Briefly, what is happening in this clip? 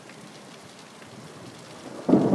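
Thunder rumbling over steady rain.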